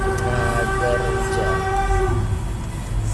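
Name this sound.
mouse click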